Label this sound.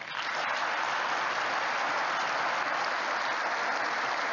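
audience applause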